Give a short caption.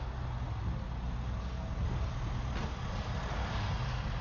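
A vehicle engine idling nearby: a steady low rumble.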